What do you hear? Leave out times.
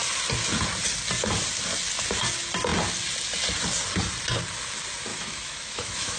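Meat, okra and tomato paste sizzling in oil in a metal pot while a spoon stirs them, with irregular scrapes and knocks of the spoon against the pot.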